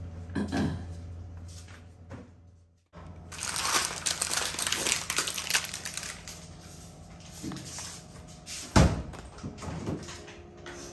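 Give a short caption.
Plastic grocery bags and packaging crinkling and rustling as groceries are handled.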